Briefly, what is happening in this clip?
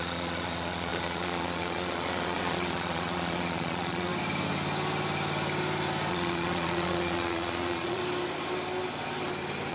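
Engines idling in turn.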